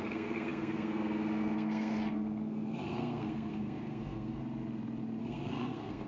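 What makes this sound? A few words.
car engine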